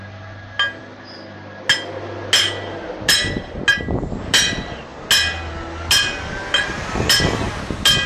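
Steel hammer striking a flat steel bar laid over a bushing, driving the bushing into an axle knuckle's bore: about a dozen ringing metallic blows, spaced about a second apart at first and coming faster later.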